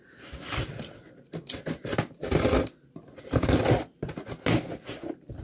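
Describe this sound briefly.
Packing tape being picked at and torn off a cardboard shipping box, with irregular scratching, tearing and cardboard scraping.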